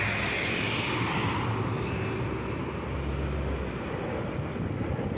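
Steady motor-vehicle noise, engine rumble and road hiss from street traffic.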